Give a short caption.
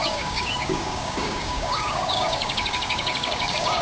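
Spotted dove cooing.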